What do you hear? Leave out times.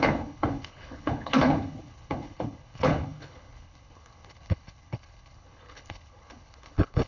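Kitchen cookware handling.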